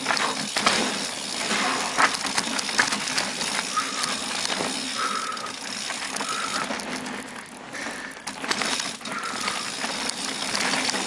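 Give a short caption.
Mountain bike rolling fast down a dirt forest trail: tyre noise on the ground with the chain and frame rattling and knocking over roots and rocks.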